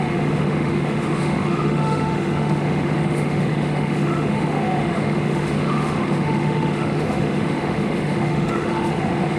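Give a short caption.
Steady cabin hum of a Boeing 737-800 airliner on the ground, heard from a window seat over the wing. The jet engines run at idle with a low constant drone and an even rush of air, holding level throughout.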